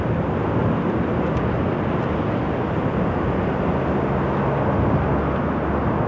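Diesel engine of a Daimler Fleetline double-decker bus running steadily as the bus approaches at low speed, heard over street noise.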